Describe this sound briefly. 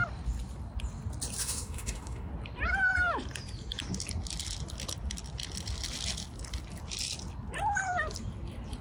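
Cat meowing.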